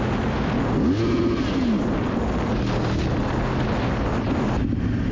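Sport motorcycle's engine running on the move, under a steady rush of wind noise; about a second in the engine revs up and falls back.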